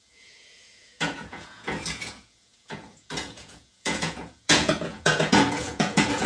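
Metal slotted spatula scraping and clinking against an oven's wire rack as dried fish pieces are pried off. A few separate clinks at first, then almost continuous clatter from about four and a half seconds in.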